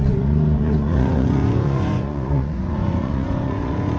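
Dodge Charger SRT 392's 6.4-litre HEMI V8 accelerating hard, heard from inside the cabin. The revs climb steadily, then fall near the end as the transmission shifts up.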